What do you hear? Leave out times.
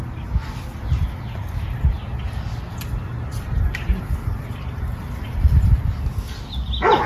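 A dog yipping in short, high calls.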